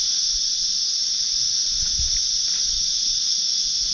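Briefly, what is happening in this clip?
Steady, high-pitched drone of an insect chorus that keeps going without a break, with a few faint low rumbles beneath it.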